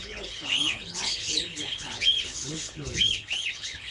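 Caged pet birds in a market calling, with one short rising-and-falling chirp repeated many times, about once or twice a second.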